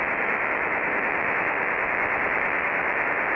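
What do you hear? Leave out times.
French Navy STANAG 4285 HF data transmission demodulated in upper sideband on a software-defined radio: an unbroken, steady hiss-like rush of modem signal with a sharp top edge. This is the 2400-baud PSK modem carrying a repeating test message.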